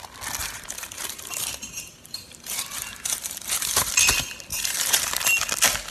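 Plastic wrapping on packs of binder paper crinkling as they are handled and turned over, with one sharp snap near the end.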